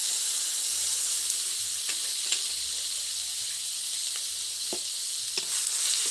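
Chopped tomatoes sizzling in hot oil and masala paste in an iron kadhai, a steady frying hiss with a few light clicks. Near the end a metal spatula starts stirring in the pan.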